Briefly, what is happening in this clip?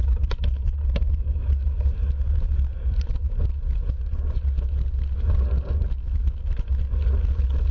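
Mountain bike rolling over a gravel and dirt trail, heard through a handlebar-mounted camera's microphone as a heavy, steady low rumble of wind and trail vibration, with scattered knocks and rattles from bumps.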